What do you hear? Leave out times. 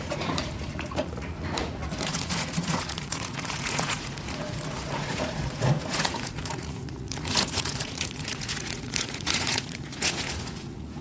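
A plastic bag crinkling and rustling in irregular bursts as a hand handles it, over a low steady hum.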